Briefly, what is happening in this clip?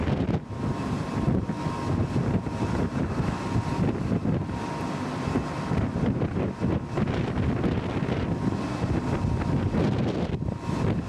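Gusty wind buffeting the microphone, a loud rumbling rush that rises and falls with the gusts.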